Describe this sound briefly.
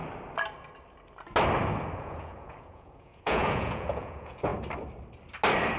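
Heavy battle axe chopping into a wooden pallet.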